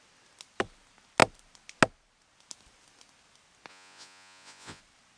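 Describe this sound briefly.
Hatchet splitting a short block of wood against a log.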